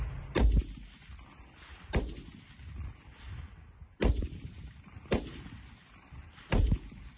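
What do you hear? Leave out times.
Rifle fired from the prone position.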